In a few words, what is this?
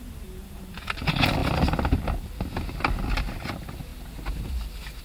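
playing cards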